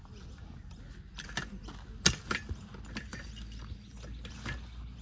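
Metal frames of Coleman folding camp chairs clicking and knocking as they are unfolded and stood on the grass, a run of sharp clicks in the second half with the loudest about two seconds in, over a low steady rumble.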